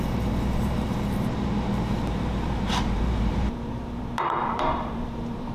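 Two sharp clinks about half a second apart, with a brief ring, as a ceramic plate is set down on a table. Before them, a steady background hum.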